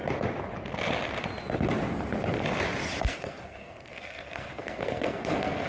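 New Year's Eve fireworks and firecrackers going off in the street: sharp bangs and pops at irregular intervals, the loudest near two seconds and just after three seconds in.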